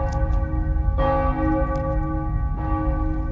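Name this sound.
bell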